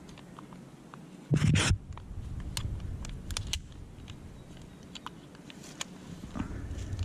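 Metal climbing hardware, a rope device and carabiners, clicking and clinking as the climber rigs the rope on his harness. A loud burst of rustling handling noise comes about one and a half seconds in, followed by a series of sharp separate clicks.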